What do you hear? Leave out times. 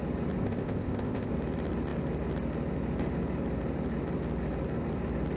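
Diesel engine of a semi truck idling steadily.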